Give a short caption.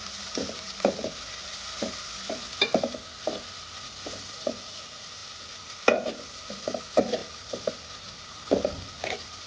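Sliced onions sizzling in hot oil in an aluminium pot, with a steel spoon stirring them and knocking against the pot.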